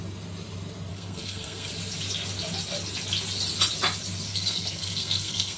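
Sliced red onion sizzling in hot cooking oil in a frying pan: a crackling hiss comes in about a second in and keeps going, with one sharp click near the middle, over a low steady hum.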